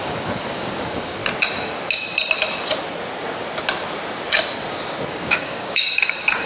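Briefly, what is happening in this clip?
Steel wrench clinking against the clamp bolt on a milling machine's universal head as the dovetail clamp is tightened: irregular sharp metallic clicks with a short ring, in small clusters, over a steady background noise.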